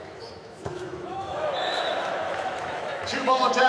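A volleyball struck hard once, a sharp smack about a second in, echoing in a gym. Crowd noise and cheering follow and build toward the end.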